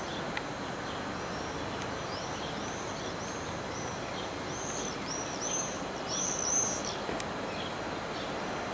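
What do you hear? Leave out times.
A bird calling in a quick series of short, high chirps over steady outdoor background noise.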